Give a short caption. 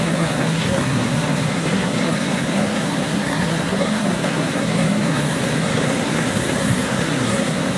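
Yuchai YC15-7 mini excavator's diesel engine running steadily while the machine digs.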